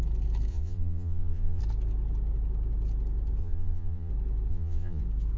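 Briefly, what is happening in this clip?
Steady low rumble of a car's cabin, the engine and road noise heard from inside the vehicle, with a few faint ticks.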